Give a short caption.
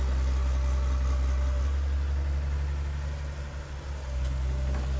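Hitachi excavator's diesel engine running steadily as the machine works, its note dropping briefly a few times.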